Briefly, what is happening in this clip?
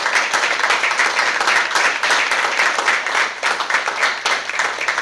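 Audience applauding.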